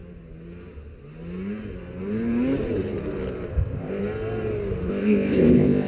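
Snowmobile engine revving repeatedly as the rider throttles through turns on snow. The pitch rises again and again and the engine gets louder as the machine comes close near the end.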